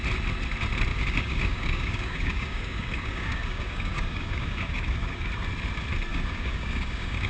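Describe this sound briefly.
Suzuki V-Strom's V-twin engine running steadily at cruising speed, mixed with the rush of wind over the bike-mounted microphone.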